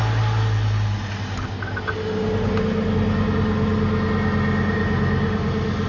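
2009 GMC Canyon's engine running at idle just after starting, the new fuel pump supplying it. The low hum changes about a second in and it settles into a steady idle.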